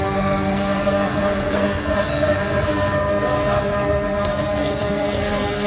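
Radio-controlled model boats running together on the water: a steady motor whine that wavers slightly in pitch as the boats turn and change speed.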